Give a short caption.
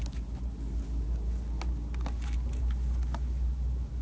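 Fingers pressing and digging into fluffy slime dotted with small beads in a glass jar: scattered sharp clicks and crackles over a low rumble of handling noise.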